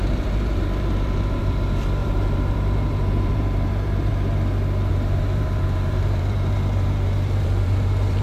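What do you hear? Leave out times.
Window air conditioner running: a steady low hum under an even rush of fan air, with a faint high tone held throughout.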